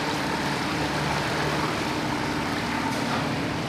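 Outboard motor of a small cabin cruiser running steadily at cruising speed: an even hum that holds one pitch throughout.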